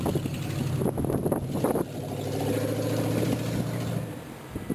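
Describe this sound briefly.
Traffic on a snow-covered road.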